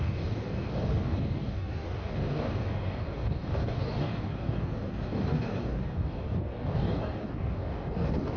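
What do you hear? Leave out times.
Freight train cars rolling past on a bridge. There is a steady low rumble of steel wheels on rail.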